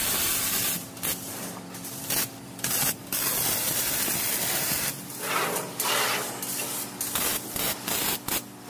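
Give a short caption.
MIG welding arc crackling and hissing on sheet metal, stopping and starting many times as short welds are laid, with brief gaps between them. A steady low hum runs underneath.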